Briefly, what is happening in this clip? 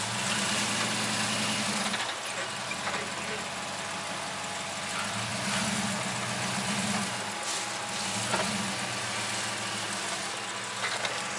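Dodge Ram 1500 pickup's engine running at low revs while crawling over bumpy ground, its pitch rising and falling several times as the throttle is worked, with a few brief knocks.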